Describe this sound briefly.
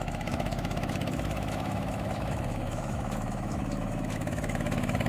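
A boat tractor's 20 hp Chinese diesel engine running steadily, its sound swelling slightly a few times.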